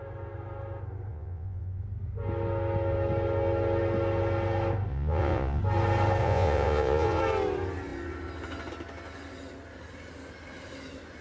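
Passenger train at about 78 mph. The GE Genesis diesel locomotive's chime air horn finishes one long blast, then gives a long, a short and a final long, the grade-crossing signal, over a heavy engine rumble. The horn chord drops in pitch as the locomotive passes, and the stainless-steel passenger cars then rush by with rail clatter.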